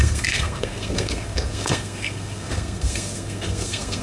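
Cardboard board-game coin pieces being taken from the supply and laid on a table: a few light taps and rustles, the clearest at the start, about half a second in and about two seconds in.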